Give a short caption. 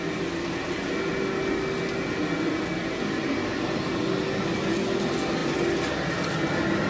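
Upright vacuum cleaner running steadily as it is pushed over a filthy carpet, with a steady hum over the noise of its suction. A brief swooping rise-and-fall sound comes just before it.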